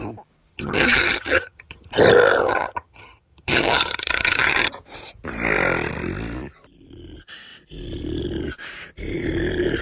horrible gurgling monster
disturbing, creepy, beast